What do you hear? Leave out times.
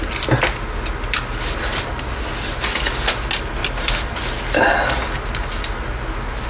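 Trading cards being handled and slipped into clear plastic sleeves: faint, scattered clicks and rustles of card and plastic.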